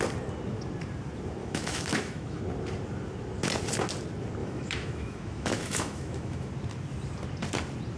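Steady low background noise with scattered short, sharp taps or clicks, about ten in all, some coming in quick pairs.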